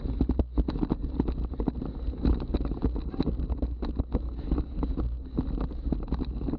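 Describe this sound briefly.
Mountain bike rolling down a rough forest trail: a constant low rumble and rattle with frequent sharp knocks as the bike jolts over roots and stones.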